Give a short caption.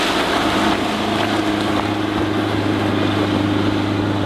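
Mercruiser 3.0L four-cylinder sterndrive engine of a Bayliner 1950 Capri bowrider running at speed on the water, a steady drone.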